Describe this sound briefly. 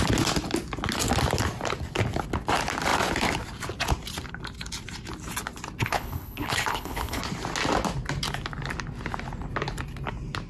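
Plastic and foil packaging of an instant rice noodle pack crinkling and rustling in repeated bursts as it is handled, pulled open and its sachets taken out, with some tearing.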